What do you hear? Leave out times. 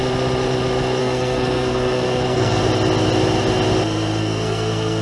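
Kawasaki ZX-9R inline-four engine through a Remus aftermarket exhaust, running at steady cruising revs.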